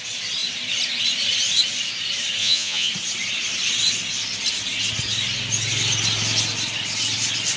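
Many small cage birds chirping and chattering at once, a dense, continuous high twittering. A low hum joins in about five seconds in.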